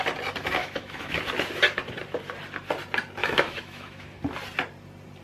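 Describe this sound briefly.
Cardboard box of children's paint pots being handled and opened: rustling and scraping of card and paper, with many small clicks and knocks as plastic paint pots are taken out and set down on the paper-covered table.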